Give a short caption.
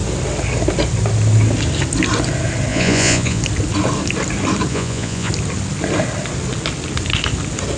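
Close-miked eating of a seafood boil by hand.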